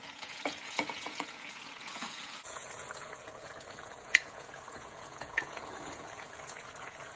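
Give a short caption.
Wooden spatula stirring mutton curry in a pan, knocking now and then against the pan with sharp, irregular clicks, over the steady sizzle of the cooking curry.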